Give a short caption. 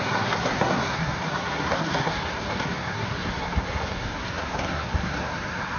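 Small waves lapping and trickling against the stony edge of a lake, a faint, steady wash of water with a few light clicks.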